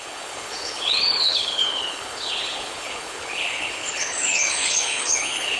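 Steady hiss of background ambience with a few high whistled chirps: a long one that rises and then falls about half a second in, and several shorter stepped ones near the end.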